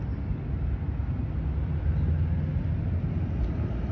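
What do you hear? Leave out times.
Distant road traffic: a steady low rumble.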